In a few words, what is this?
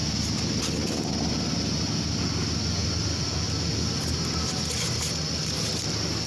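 tin can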